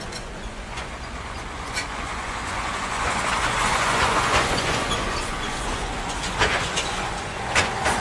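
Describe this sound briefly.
Heavy trucks, articulated lorries and a vacuum tanker truck, driving one after another over a railway level crossing close by: engines running and tyres on the road.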